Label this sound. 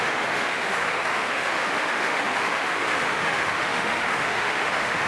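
applause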